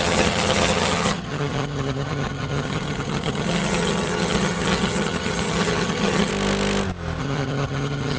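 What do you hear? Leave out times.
Kawasaki J300 scooter's single-cylinder four-stroke engine and exhaust while riding, with wind noise. The engine note holds steady.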